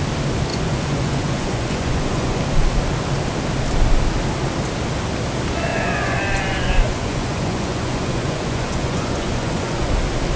Soundscapes > Nature
Countryside atmos sheep bleating in the distance, birds
Countryside atmosphere, distant sheep bleating, and some birds as well. An occasional raindrop can be heard falling. Recorder used: ZOOM H2essential.
day, calm, birds, atmos, countryside, bleating, ambience, sheep